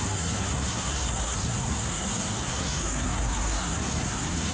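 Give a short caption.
Steady low rumble and hiss of outdoor ambience, with faint short high chirps scattered through it.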